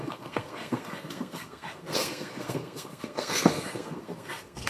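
Small puppy scrabbling and burrowing on a fabric sofa cushion: rustling with scattered clicks and a few short rushes of noise.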